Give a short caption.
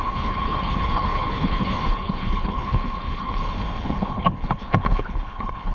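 Electric go-kart running on track: the motor's whine rises and falls in pitch with speed over a rough rumble from the chassis and tyres.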